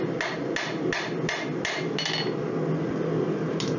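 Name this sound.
hammer on anvil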